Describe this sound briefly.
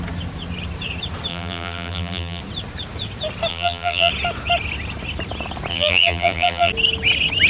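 A flock of ducklings peeping continuously in fast, high chirps as they crowd round a tray of food, with a few lower calls from adult ducks mixed in.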